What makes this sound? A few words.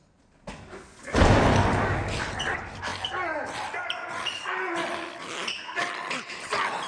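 fight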